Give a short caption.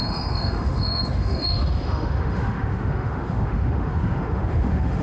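Street noise while walking with a phone: a steady low rumble of wind on the microphone mixed with passing road traffic.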